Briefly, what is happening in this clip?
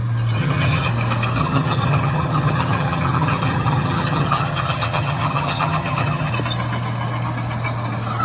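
Diesel engines of heavy earthmoving machinery running steadily, a constant deep hum with shifting engine and mechanical noise above it.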